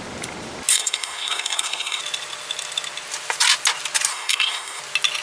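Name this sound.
ratchet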